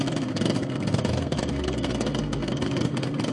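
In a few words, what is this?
motorcycle engine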